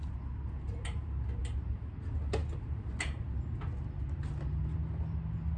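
Shoes knocking on the rungs of an aluminium extension ladder as it is climbed: about six sharp knocks half a second to a second apart, over a steady low rumble.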